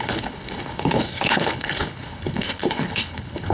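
Fingers and fingernails picking at a toy box's plastic packaging: scattered crinkles and clicks, busiest about a second in.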